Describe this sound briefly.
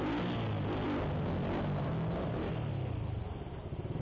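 Keeway Cafe Racer 152's single-cylinder engine under way.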